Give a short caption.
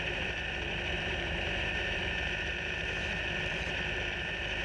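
Sbarro Spyder racing car's engine idling steadily in the pit-lane queue.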